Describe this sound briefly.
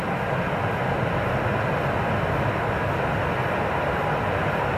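Boeing 777-300ER's GE90 turbofan engines spooling up to takeoff thrust.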